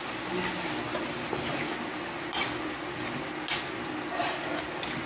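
Bean sprouts sizzling in a metal wok as they are stirred with a spatula, the spatula knocking sharply against the wok twice, about two and a half and three and a half seconds in. A faint steady hum runs underneath.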